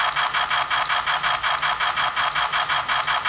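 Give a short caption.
Lionel BR-50 O-scale model steam locomotive running in place, its sound system playing rapid, evenly paced steam chuffing as the drivers turn.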